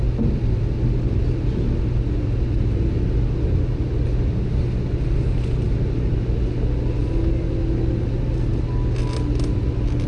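Steady low hum of a hall's sound system and room noise, with two short clusters of high hissing strokes near the end.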